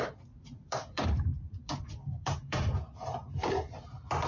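An irregular run of clicks, taps and dull knocks, more than a dozen, as a container of baking soda and a small coffee spoon are handled.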